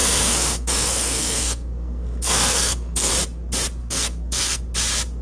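Gravity-feed airbrush spraying a coat of clear floor wax, hissing in separate bursts: two long bursts of about a second each, then shorter and shorter puffs, about nine in all.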